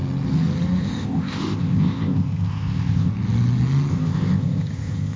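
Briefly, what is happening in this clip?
Demolition derby cars' engines revving hard, several at once, their pitches rising and falling over one another.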